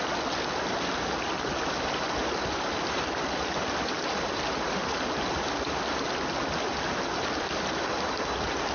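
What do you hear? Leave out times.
A flowing stream babbling steadily, with faint scattered splashes.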